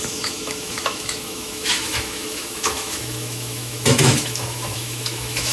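Sliced garlic in hot oil in a nonstick pan, sizzling faintly, with a few light clinks of a glass bowl and utensil against the pan. A short, louder sound comes about four seconds in.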